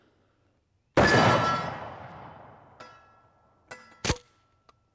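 Single 12-gauge pump shotgun blast from a Remington Tac-14, about a second in, with a long echoing tail. Around four seconds in come quick metallic clacks as the pump action is cycled.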